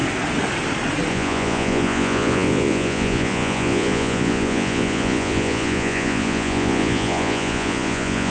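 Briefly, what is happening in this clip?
Steady rushing and splashing of a small mountain waterfall and stream cascading over granite boulders.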